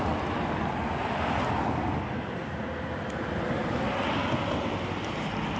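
Road traffic noise: a steady rush of passing cars that swells about a second in and again around four seconds.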